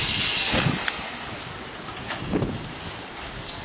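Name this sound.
steam locomotive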